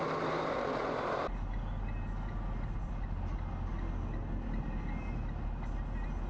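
Loud wind and road hiss on a dashcam, cut off suddenly about a second in, then the steady low drone of a truck's engine heard from inside the cab while driving.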